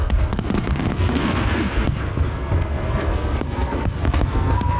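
Fireworks display: aerial shells bursting in quick succession, many sharp bangs and cracks over a steady low rumble.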